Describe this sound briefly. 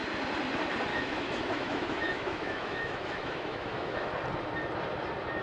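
Freight cars of a long Santa Fe freight train rolling past, a steady clatter of steel wheels on the rails.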